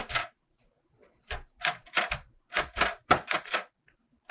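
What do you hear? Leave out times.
Keys of a Clover 810S manual typewriter being struck in short, uneven bursts of a few sharp clacks.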